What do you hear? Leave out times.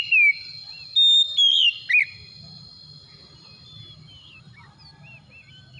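Oriental magpie-robin (kacer) singing.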